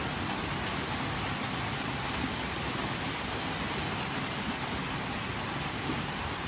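Steady rain falling on a leafy tree, an even hiss with no let-up.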